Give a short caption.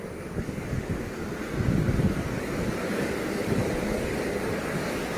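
Small surf breaking and washing up a sandy beach among rocks.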